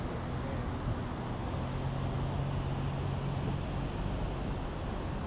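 Chevrolet Colorado ZR2 Bison pickup driving on soft beach sand: a steady engine drone under wind and tyre noise. The engine note steps up slightly about one and a half seconds in and drops back about three and a half seconds in.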